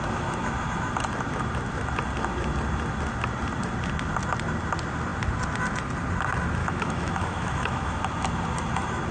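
A pet mouse gnawing at a seed treat stick: quick, irregular tiny clicks and crunches, with a brief denser cluster about six and a half seconds in, over a low steady hum.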